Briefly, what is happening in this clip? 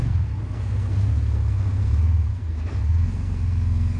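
1938 SS Jaguar 3½ Litre's straight-six engine running, a low drone that swells and eases.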